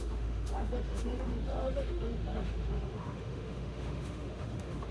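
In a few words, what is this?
speech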